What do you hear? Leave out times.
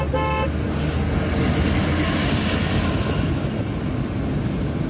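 Steady engine hum and road noise heard from inside a moving car's cabin on a highway.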